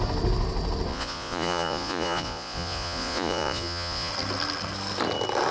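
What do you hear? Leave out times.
Helicopter engine and rotor noise running steadily, broken by a string of irregularly spaced sharp cracks.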